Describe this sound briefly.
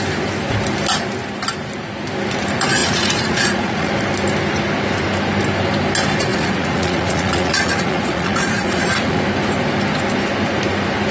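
Oil sizzling steadily in a stainless steel frying pan as tofu pieces and squid-paste balls fry, with scattered sharp clicks and scrapes of a metal spatula against the pan. A steady low hum runs underneath.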